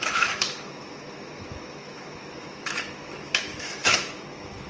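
Stainless steel lever-press French fry cutter being worked: the metal handle and blade grid clack and scrape as halved potato is pushed through into strips. One longer burst comes just after the start, then three short clacks in the second half.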